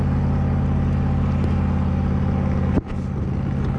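Small outboard motor running steadily, pushing the canoe along at trolling speed. About three seconds in there is a sharp knock, and the motor note briefly dips and turns less even.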